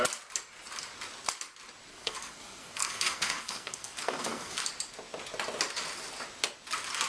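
Scattered light clicks, knocks and rustling as a man shifts in a wheelchair and handles an aluminium folding walker.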